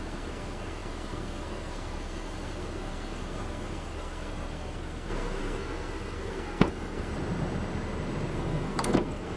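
Mazda 5 minivan's manual rear sliding door being worked: a sharp click about halfway through, a rolling, rising slide, then a loud clunk near the end as it latches, with a steady low hum underneath.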